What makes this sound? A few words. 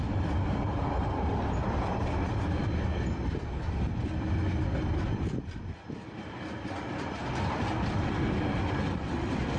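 freight train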